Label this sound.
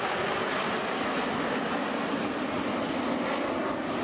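jet aircraft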